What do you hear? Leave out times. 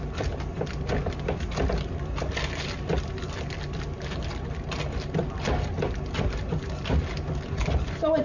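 A block of cheese grated by hand on a metal box grater: repeated irregular rasping scrapes, stroke after stroke.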